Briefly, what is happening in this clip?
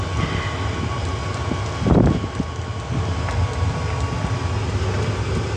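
Old, beat-up electric utility cart driving along at low speed, heard from inside the cab: steady road rumble and wind noise with a thin steady whine, and frequent knocks and rattles from the body.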